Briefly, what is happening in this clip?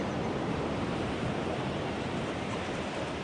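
Pacific surf washing onto a sandy beach: a steady rush of waves.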